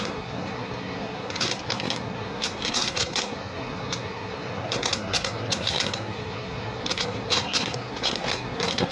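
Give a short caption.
Xin Lexin stickerless 3x3 speed cube being turned fast in a speedsolve: irregular runs of quick plastic clicks and clacks with short pauses between.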